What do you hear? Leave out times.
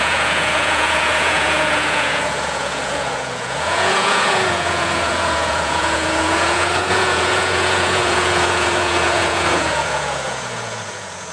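Off-road 4x4's engine held at high revs under heavy throttle as it claws up a soft, sucking mud slope, the wheels spinning and digging in rather than gaining grip.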